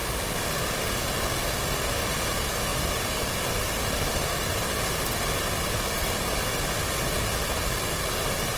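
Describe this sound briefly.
Steady hiss with a low rumble underneath, unchanging throughout; no voices or ball strikes stand out.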